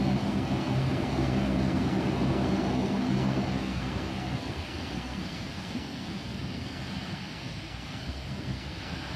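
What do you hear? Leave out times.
De Havilland Dash 8 turboprop airliner taxiing with its propellers turning.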